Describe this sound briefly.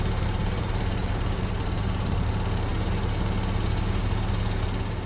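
A steady engine drone under the hiss of a hose's water jet spraying down a military tanker truck.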